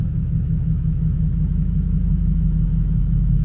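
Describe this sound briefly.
Lexus LS460L's 4.6-litre V8 running at low speed through a one-off stainless exhaust, straight in the front and middle sections with a silenced loop at the rear, giving a deep, steady exhaust note as the car creeps past.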